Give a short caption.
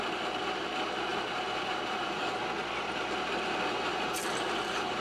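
Milling machine spindle running steadily while a center drill cuts into a hard steel strip.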